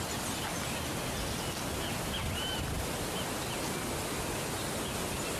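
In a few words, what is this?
ambience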